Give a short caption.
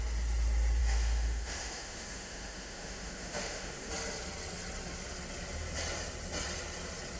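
Small steam tank locomotive, an A1X Terrier, standing at the platform with steam hissing steadily, with scattered light clicks and knocks.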